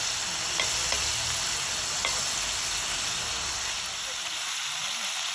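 Meatballs sizzling steadily as they fry in oil in a metal frying pan, with a metal spoon clicking sharply against the pan three times in the first couple of seconds as they are stirred.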